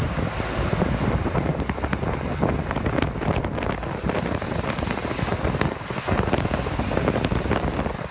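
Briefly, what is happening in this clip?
Jeep CJ on the move, heard from inside the cab: the engine running under a rumble of road noise, with wind buffeting the microphone at the open window.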